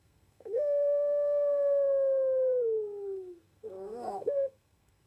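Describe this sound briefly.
Ringneck dove (puter, Streptopelia risoria) cooing: a short note.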